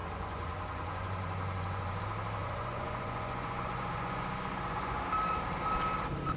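Heavy truck engine idling, a steady low drone with a higher hum over it, and a brief high tone near the end.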